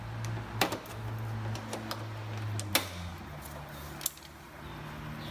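Plastic front bumper cover of a 2013–2015 Honda Accord being pried and pulled off the fender bracket: a few sharp clicks and snaps as its tabs pop loose, over a low steady hum.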